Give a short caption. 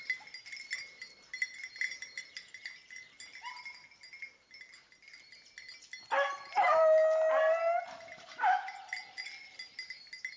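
Beagles baying on a hare's scent trail: long drawn cries that fall in pitch.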